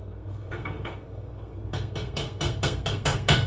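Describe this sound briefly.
Kitchen handling sounds from cooking.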